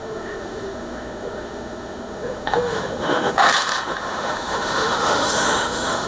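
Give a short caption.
A cat jumping down from a carpeted cat condo onto a wood floor.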